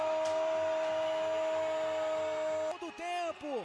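A football commentator's long drawn-out goal cry, 'goooool', held loud at one steady pitch until it breaks off about three seconds in. It then gives way to quick commentary.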